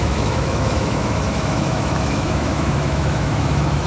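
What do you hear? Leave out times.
Combine harvester's diesel engine running steadily with a low hum and a constant rush of noise from the machine as it cuts wheat.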